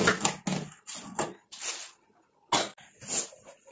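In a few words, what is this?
spatula in pan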